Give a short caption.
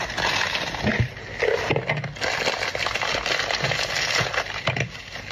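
Crinkling and rustling of a wrapper as a wrapped block is cut open and the wrapping is pulled apart by hand, with many small irregular crackles.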